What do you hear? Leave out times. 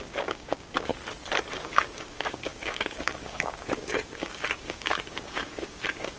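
Close-miked chewing of a nikumaki onigiri, a rice ball wrapped in pork belly.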